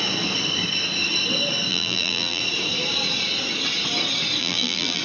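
Trenord passenger train rolling slowly along the platform, its wheels rumbling under a steady high-pitched squeal.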